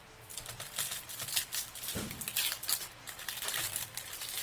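Trading cards and plastic card sleeves or pack wrappers being handled, rustling and crinkling in quick irregular bursts, with a soft thump about two seconds in.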